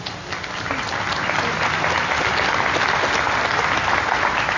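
Crowd applauding, starting faintly about a second in and building steadily, with a few sharper single claps standing out near the end.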